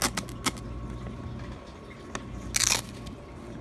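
Paper wrapper of a bank-sealed nickel roll being peeled and unrolled by hand: a few short clicks and crinkles at the start, then a louder brief rustle of paper about three seconds in.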